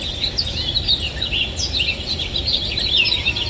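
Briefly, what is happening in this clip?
Many birds chirping and twittering without a break, over a steady low rumble.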